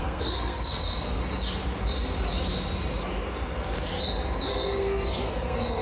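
Recorded bird-chirp guidance signal playing from a station loudspeaker, the same short chirps and held high tones repeating about every two seconds over a steady low rumble. Japanese stations play this sound to mark the stairs for visually impaired passengers.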